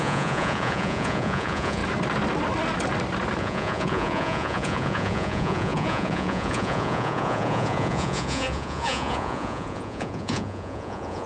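Engine and road noise of a moving vehicle heard from inside its cab, a steady rumble that swells twice, near the start and about seven and a half seconds in, with a few sharp clicks later on.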